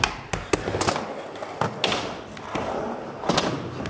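Skateboard rolling on skatepark ramps and floor, with a string of sharp clacks and thuds from the board striking the surface.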